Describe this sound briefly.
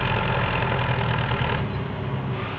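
Diesel engines of a Zetor 7245 tractor and a Scania lorry running together as the tractor tows the lorry stuck in mud.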